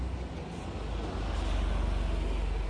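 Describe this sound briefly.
Heavy road traffic: a deep, steady rumble of passing vehicles.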